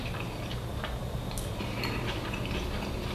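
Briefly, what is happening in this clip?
A man chewing a mouthful of taco: faint, scattered soft mouth clicks over a low steady room hum.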